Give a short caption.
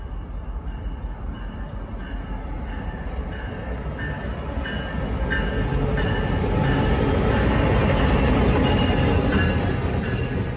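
CSX GP38-3 diesel-electric switching locomotive, with its 16-cylinder EMD 645 two-stroke engine, passing at low speed.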